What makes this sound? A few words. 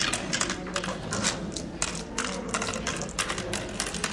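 oware board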